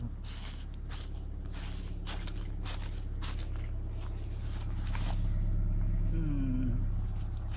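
1993 Nissan Altima's engine idling with a steady low hum, getting quiet, swelling a little louder about four and a half seconds in. Footsteps crunch on dry leaves in the first half.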